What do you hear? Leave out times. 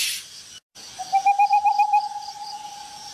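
Owl calls.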